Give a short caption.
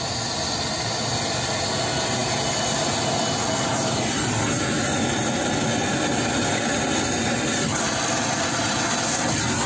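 Homemade gas torch running.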